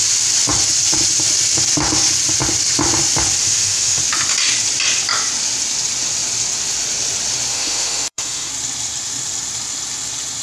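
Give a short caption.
Diced pork and tomatoes sizzling in a non-stick frying pan, a metal spoon clicking and scraping against the pan as they are stirred.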